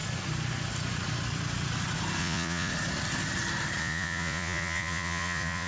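Steady engine rumble of motor traffic on a nearby road, with a thin high whine coming in about two seconds in.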